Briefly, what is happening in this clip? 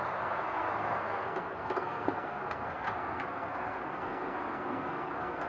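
Gauge 1 model train rolling along the track.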